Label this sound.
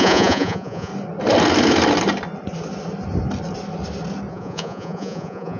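sewing machine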